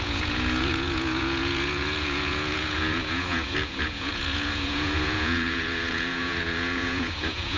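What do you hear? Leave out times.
Yamaha YFZ450 quad's single-cylinder four-stroke engine at racing pace, its pitch climbing and dropping again and again as it accelerates, shifts and comes off the throttle. Wind rushes over the microphone.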